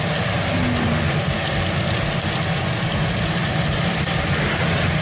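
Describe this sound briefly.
Chicken wings deep-frying in hot oil in a cast iron Dutch oven: a steady sizzle with fine crackling.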